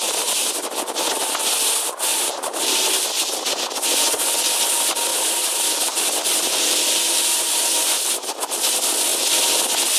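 Motorboat running at speed: a steady engine note under a loud hiss of spray and water rushing past the hull.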